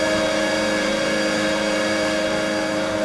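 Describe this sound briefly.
A loud, steady droning hum of several held tones that does not change.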